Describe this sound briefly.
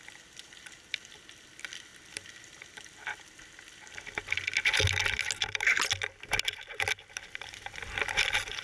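Underwater sound heard through a GoPro's waterproof housing on a fishing line.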